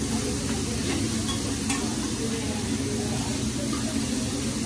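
Chicken and steak sizzling on a hot hibachi griddle, with a few light ticks of the chef's metal spatula against the steel, one about two seconds in.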